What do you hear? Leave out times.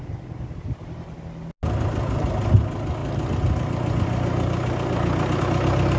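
A vintage grey tractor's engine running as the tractor drives toward and past the camera.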